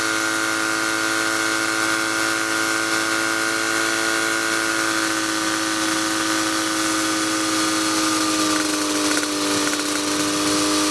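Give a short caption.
Brand-new Autoflight 700cc parallel-twin two-stroke aircraft engine on its first run, turning a propeller.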